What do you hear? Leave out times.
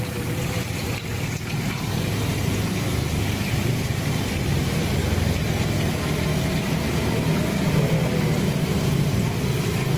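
Oil sizzling around a whole snakehead fish frying in a wok.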